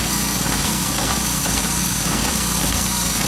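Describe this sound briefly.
Airless line-striping machine running steadily as it paints a road line: its small engine and paint pump with a fast, even pulse, under a steady hiss of paint spraying from the nozzle.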